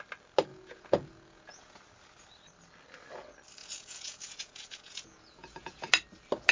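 Metal utensils clinking against a glass mixing bowl as dry scone ingredients go in and are mixed with a knife. There are a few clinks early on, a soft hiss of something poured from a jar about three and a half seconds in, then a quick run of sharp clinks near the end as the knife works through the flour.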